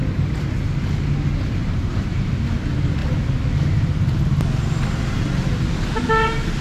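Street traffic: a steady low engine rumble, with one short vehicle horn toot near the end.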